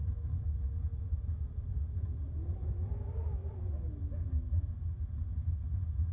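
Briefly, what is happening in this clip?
Steady deep rumble of snowstorm wind.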